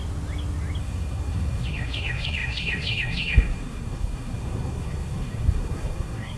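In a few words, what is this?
songbird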